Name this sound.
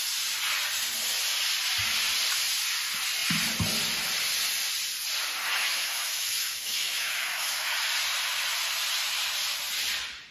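gas hiss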